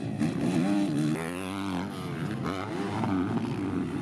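Several motocross dirt bike engines on track, revving up and easing off again and again, their pitches rising and falling and overlapping.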